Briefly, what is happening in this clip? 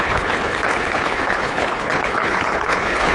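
A small audience applauding, a dense patter of claps in which individual claps can be picked out.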